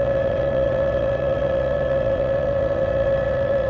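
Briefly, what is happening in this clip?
Helicopter in flight heard from inside the cabin: a loud, steady drone of engine and rotors with a strong steady whine over a low hum.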